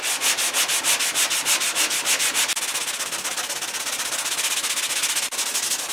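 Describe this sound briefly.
Hand block sanding of body filler on a car fender: 3M sandpaper on a long Dura Block pushed in rapid back-and-forth strokes, making a steady scraping.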